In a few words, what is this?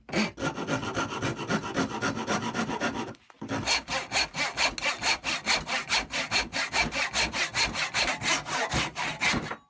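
rasp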